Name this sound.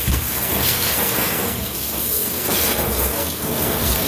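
shower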